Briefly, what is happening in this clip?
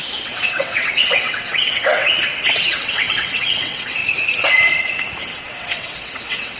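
Rural daytime ambience: a steady high-pitched insect drone.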